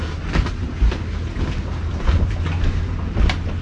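Steady low engine rumble from a tour boat, with a few scattered knocks and footsteps on the deck.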